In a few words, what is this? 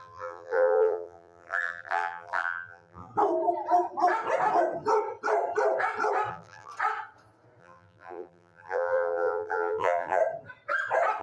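dog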